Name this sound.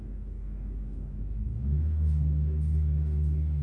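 rumble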